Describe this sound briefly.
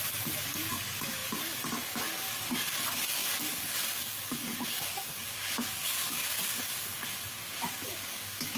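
Water just poured into a hot kadai of frying onion, cabbage, tomato and kidney beans sizzles with a steady steamy hiss that slowly dies down.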